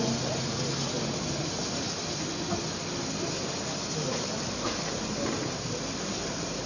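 Steady hiss of steam from Southern Railway King Arthur class 4-6-0 No. 777 Sir Lamiel, with faint voices in the background.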